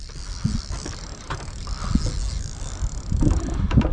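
Wind rumbling on the microphone, with a few soft knocks near the end.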